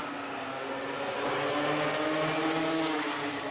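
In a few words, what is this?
motorcycle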